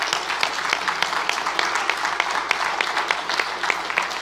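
Congregation applauding, with one nearby clapper keeping an even beat of about three claps a second; the applause thins out near the end.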